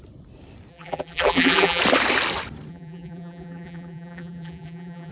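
A loud splash of water about a second in, lasting over a second, then a steady low hum with faint water sounds around the kayak.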